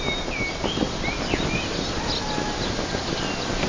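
Outdoor ambience: a steady low background hiss with scattered short bird chirps throughout.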